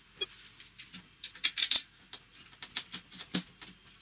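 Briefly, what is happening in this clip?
Hand-work on small steel hardware: scattered clicks and taps of a bolt, washer and nut being fitted through a wooden pivot.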